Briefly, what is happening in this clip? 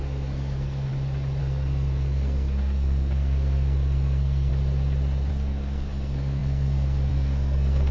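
Twin Allison 501 turboprop engines and propellers of a Convair 580, heard inside the cockpit in the climb after takeoff: a deep, steady hum with an even hiss of rushing air over it, swelling and easing slightly.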